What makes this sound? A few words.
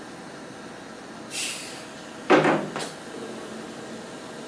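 caulking gun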